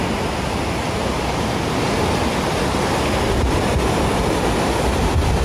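Ocean surf washing against a rocky shore: a steady rushing noise, with a few low thumps of wind on the microphone in the last couple of seconds.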